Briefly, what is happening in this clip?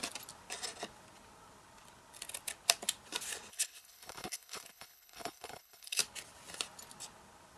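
Scissors snipping through cardstock in four short runs of quick cuts, trimming small squares off the flaps of a box template.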